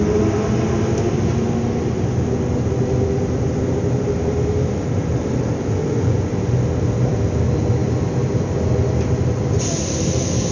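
Z 20500-series (Z2N) double-deck electric multiple unit running along the platform, with a steady loud rumble and a hum of steady tones. A sudden hiss joins about nine and a half seconds in.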